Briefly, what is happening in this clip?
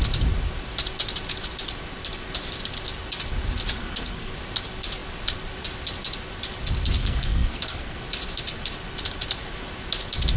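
Computer keyboard typing in quick runs of key clicks with short pauses between them, as a passage of text is typed out. A few low thumps come now and then under the clicks.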